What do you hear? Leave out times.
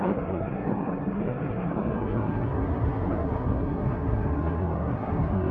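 Jet airliner engines at takeoff thrust.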